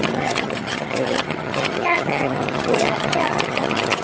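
Outdoor background noise with faint, distant voices and scattered small clicks.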